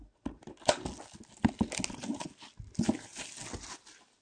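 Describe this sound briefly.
Trading-card boxes handled on a table, with scattered knocks, taps and scrapes of cardboard.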